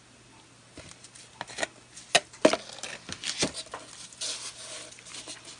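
Handling noises of acrylic pouring: a plastic pour cup set down and a small canvas moved by gloved hands on a hard work surface, giving a string of light knocks and taps with a sharper click about two and a half seconds in, then soft rubbing.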